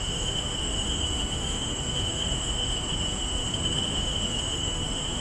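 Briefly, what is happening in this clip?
Night-time forest insect chorus.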